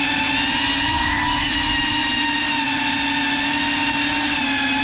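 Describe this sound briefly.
Small quadcopter drone's electric motors and propellers whining steadily, heard from the camera on board.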